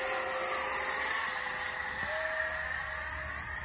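E-flite F-16's 64 mm electric ducted fan running at full throttle as the jet climbs away after a hand launch: a loud, steady high whine that steps up slightly in pitch about halfway through, then slowly fades.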